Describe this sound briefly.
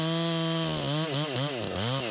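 Husqvarna 266 XP two-stroke chainsaw cutting a log at full throttle.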